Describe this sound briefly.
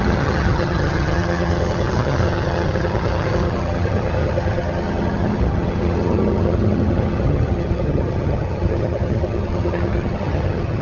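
Tractor engine and machinery running as a Krone TX 460 forage wagon unloads chopped maize onto a silage clamp.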